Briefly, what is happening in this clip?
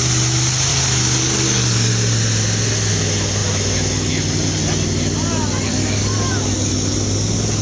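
Mud-bog truck engines running hard: one engine holds high revs.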